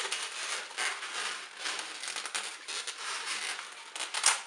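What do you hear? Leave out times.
Inflated latex modelling balloons rubbing against one another as the balloon's end is pushed through the centre of a twisted-balloon rose and pulled out the other side: a continuous rubbing rustle broken by many sharp clicks.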